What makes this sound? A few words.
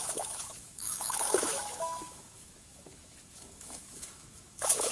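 fish splashing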